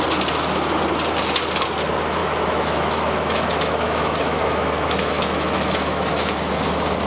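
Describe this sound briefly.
LS XR4040 compact tractor's diesel engine running steadily under load, driving a PTO rotary cutter (brush hog) through brush and vines, with scattered crackling as sticks and brush are chopped.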